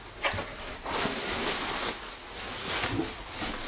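Clear plastic bag crinkling and rustling as a bagged garment is pulled out of a cardboard box, with a sharp knock near the end.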